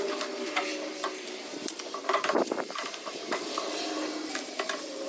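A string of small clicks and ticks from a bar clamp being worked tight on a wooden frame on a hollow-chisel mortiser table. Near the end a rising whine sets in as the mortiser's motor starts up.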